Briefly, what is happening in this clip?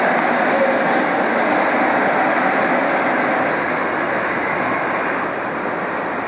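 Vintage electric streetcar running past on its rails.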